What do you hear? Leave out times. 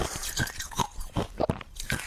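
Crushed passion fruit ice being bitten and chewed in the mouth: a dense, rapid run of crisp crunches that goes on without a break.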